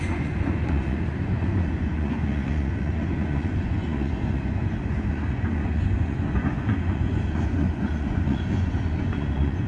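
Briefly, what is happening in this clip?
Freight train cars (gondolas, boxcars and a tank car) rolling past on the rails, making a steady low rumble.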